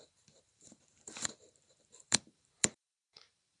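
Handling rustle and small clicks as a shotgun microphone's plug is worked into a phone's earphone adapter, with two sharp clicks about half a second apart near the end. The sound then cuts out completely for about a second as the phone's audio input switches over.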